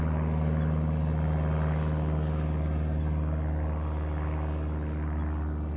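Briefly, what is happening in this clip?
Whine of an E-flite F/A-18D radio-controlled electric ducted-fan jet in flight.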